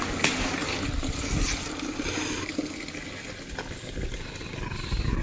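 Milk being poured from a brass pot into plastic milk cans, with a cow lowing faintly in the background in a drawn-out low call.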